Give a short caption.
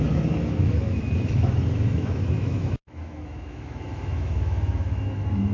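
Road traffic noise with a fluctuating low rumble of passing motor vehicles.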